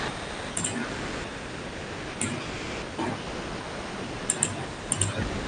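Computer mouse clicks, single and irregular, with two quick double clicks about four and a half seconds in, over faint room hiss.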